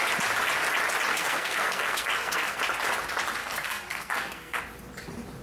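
Audience applauding, the clapping thinning out and dying away about four and a half seconds in.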